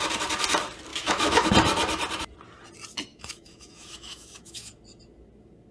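Sandpaper rubbed in quick back-and-forth strokes along the edge of a routed recess in an acrylic portlight lens, smoothing the cut; it stops suddenly about two and a half seconds in, leaving only a few faint handling clicks.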